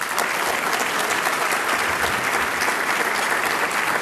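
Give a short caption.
Banquet audience applauding.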